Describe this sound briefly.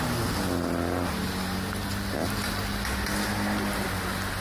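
A vehicle engine running steadily.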